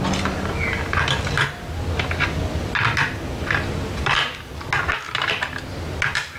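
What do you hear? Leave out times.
Irregular light clicks and clatter of a set-top box's circuit board being handled and lifted out of its black plastic case, with a spool of solder wire in the same hand, over a low steady hum.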